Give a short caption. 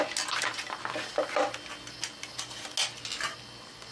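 Paper and clear tape being pressed and folded by hand.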